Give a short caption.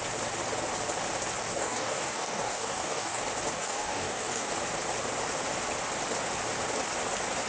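Steady rain falling on tree leaves and garden plants, an even hiss that keeps on without letup.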